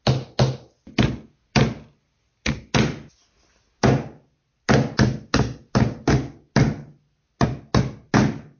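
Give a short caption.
Hammer tapping small nails into the wooden lid of a Ford Model T trembler coil box: about two dozen sharp knocks in short runs, each with a brief ring.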